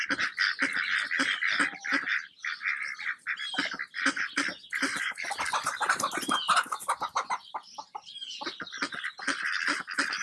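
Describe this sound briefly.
Chickens and ducks calling, over constant high chirping and twittering.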